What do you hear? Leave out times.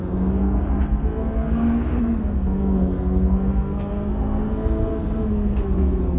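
Renault Clio 182's 2.0-litre four-cylinder engine at high revs, heard from inside the cabin, climbing in pitch and dropping back several times as the car is driven hard through gears and corners, over a steady low rumble of road and drivetrain noise.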